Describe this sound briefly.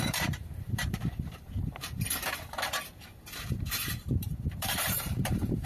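Metal pots and dishes clinking and knocking against each other as they are washed by hand in a basin, with wind rumbling on the microphone.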